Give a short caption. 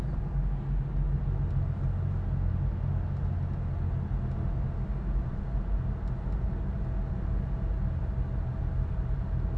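Car cabin noise while driving on a highway: a steady low rumble of tyres and engine, recorded from inside the car as it slows from about 58 to 39 mph.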